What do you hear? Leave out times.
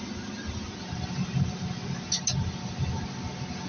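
Heavy tracked earthmoving machine's diesel engine running steadily, a low rumble heard from on board the machine.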